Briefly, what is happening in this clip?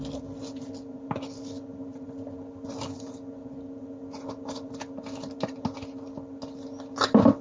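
Soft scrapes of a spatula pushing sticky shredded hash brown mixture out of a bowl into a glass baking dish, over a faint steady hum.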